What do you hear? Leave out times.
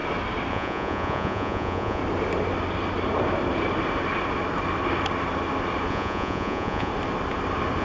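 Steady low diesel engine drone from a large container ship and the tugboat working alongside it as they pass close by, with a faint steady whine above it.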